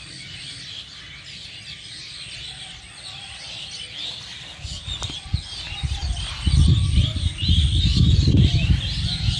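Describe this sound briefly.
A dense chorus of many small birds chirping and twittering without a break.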